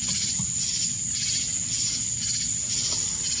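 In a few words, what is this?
cricket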